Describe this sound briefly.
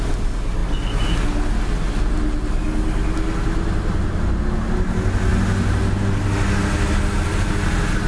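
Mitsubishi Fuso truck's diesel engine running on the move, heard from inside the cab with road noise, its pitch climbing slowly as the truck gathers speed.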